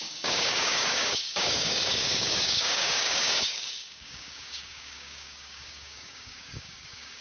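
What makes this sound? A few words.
compressed air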